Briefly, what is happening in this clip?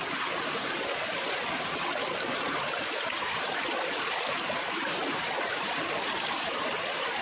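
Shallow stream running over rocks: a faint, steady rush and trickle of water.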